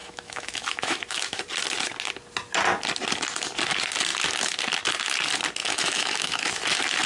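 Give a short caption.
Shiny plastic blind-bag pouch crinkling as it is handled and torn open.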